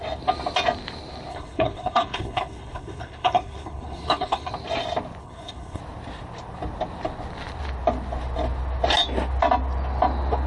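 Irregular metallic clicks, clinks and scrapes of hand tools and a long extension working a bolt up into a car's underside. A steady low rumble comes in about seven and a half seconds in.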